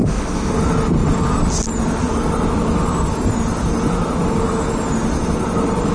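Wind turbines running: a steady mechanical hum with a faint high whine that rises and falls in a slow, even cycle as the blades turn. A loud rush of noise at the very start and a single sharp click about two seconds in.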